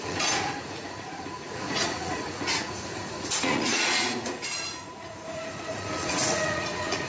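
Bolt-threading machine running and cutting thread on steel rod, with clanks of metal on metal, the loudest a cluster about three and a half seconds in, and a thin squeal that sets in past the middle and slowly falls in pitch.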